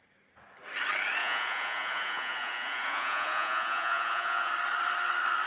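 Golden Bullet 750-watt corded hammer drill switched on about half a second in, its motor whine rising as it spins up, then running steadily with the bit spinning free in the air.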